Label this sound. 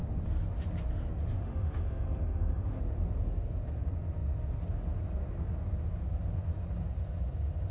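rumble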